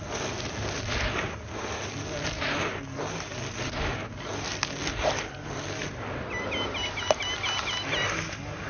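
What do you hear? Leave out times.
Wet gritty sand chunks being squeezed and crumbled by hand in a basin of water: repeated irregular gritty swishing, sloshing and splashing.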